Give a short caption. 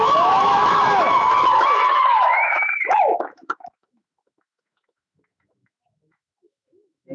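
Audience cheering for a graduate.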